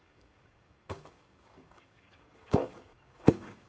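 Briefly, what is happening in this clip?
A series of six sharp knocks at uneven intervals.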